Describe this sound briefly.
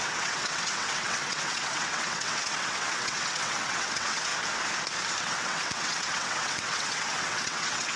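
Powerlooms running in a weaving shed: a loud, steady, dense clatter of fast fine ticks and rattles with no break.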